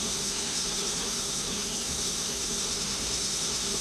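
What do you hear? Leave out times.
Belt grinder running steadily.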